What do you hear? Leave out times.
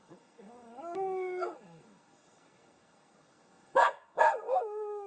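A dog howling, set off by a siren.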